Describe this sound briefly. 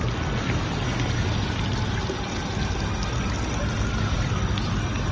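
Steady outdoor background noise: an even rushing hiss over a low rumble.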